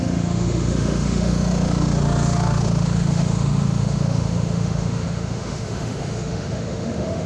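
A motor vehicle passing by: its engine and road noise grow louder to a peak about two and a half seconds in, then fade away.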